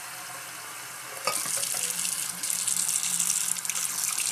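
Bathroom tap running, its stream splashing into the sink basin. About one and a half seconds in there is a short knock, and after it the splashing is louder and brighter.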